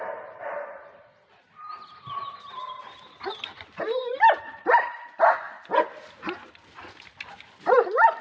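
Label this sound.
dog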